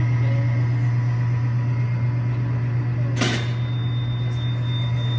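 A steady low machine hum, with two sharp knocks: one at the very start and another a little past halfway.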